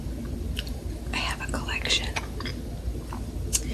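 Soft whispering, with a few small clicks scattered through it.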